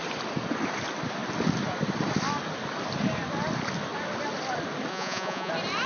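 Ocean surf washing in the shallows, with wind buffeting the microphone and water sloshing around legs wading through it.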